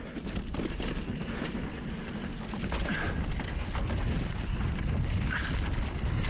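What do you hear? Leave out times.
Mountain bike descending a dirt trail: a steady low rumble of tyres on loose dirt and wind on the camera microphone, with scattered clicks and rattles from the bike over bumps.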